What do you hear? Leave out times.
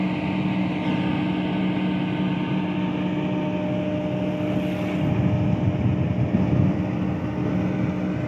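GE U40 (GEU40 class) diesel-electric locomotive standing with its engine idling: a steady engine hum with a few held tones over an even rush of fan and blower noise.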